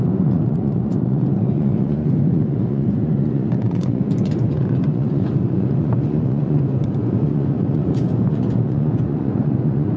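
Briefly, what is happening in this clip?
Airbus A330 cabin noise during the climb after takeoff: a steady low rumble of the jet engines and rushing air, heard from a window seat inside the passenger cabin.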